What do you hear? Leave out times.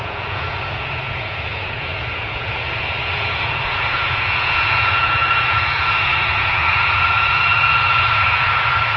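Four turbofan engines of a C-5 Galaxy transport taxiing.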